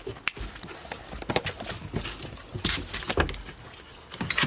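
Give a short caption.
Puppies play-fighting: a boxer puppy and another puppy scuffling, with short dog vocal noises and irregular clicks and scrapes of paws and claws on wooden decking.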